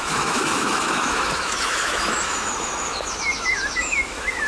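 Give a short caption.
Nature ambience laid under the screen recording.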